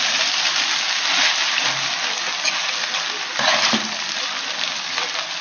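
Drained spaghetti being tossed with a fork in an oiled pot, with a steady sizzle and the fork clicking against the pot a few times.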